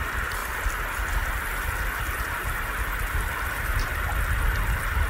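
Salmon fillet pan-frying in olive oil, a steady faint sizzle with small scattered pops.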